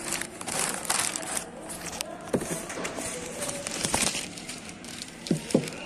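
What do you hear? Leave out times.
Rustling and handling noise close to a phone's microphone as a plastic bag and a sneaker are moved about.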